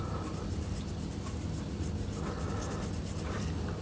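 Paintbrush stroking paint onto a small carved basswood figure: faint, quick scratchy brush strokes over a steady low hum.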